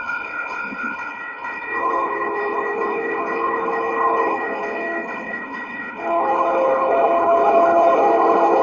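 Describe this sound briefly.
Railroad crossing warning bell ringing steadily.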